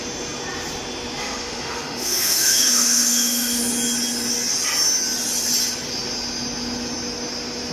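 Wallpaper being rubbed and smoothed flat against the wall by hand: a hissing, papery rustle for about four seconds, starting about two seconds in, over a steady electrical hum.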